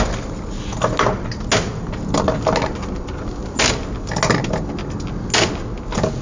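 Sharp clicks and knocks, about six of them spread unevenly, the loudest three at roughly two-second intervals. They come from the tester handling the ring plate on the face of a Retrotec blower door fan, setting up the fan.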